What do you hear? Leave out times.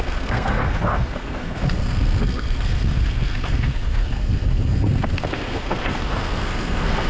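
Mountain bike descending a rough dirt trail: wind rushing over the bike-mounted camera's microphone, with tyre rumble and many knocks and rattles from the bike over roots and bumps.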